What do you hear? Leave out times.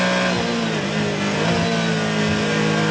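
Porsche 718 Cayman GT4 race car's naturally aspirated flat-six engine, heard from the cockpit, running hard at high revs.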